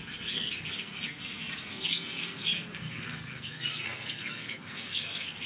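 A flock of caged zebra finches calling: many short, high chirps overlapping without a break.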